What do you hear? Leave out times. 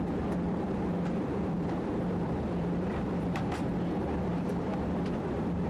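Jet airliner cabin noise on approach: the steady loud drone of the turbofan engines and rushing air, with a constant low hum. A few faint clicks or rattles are heard along the way.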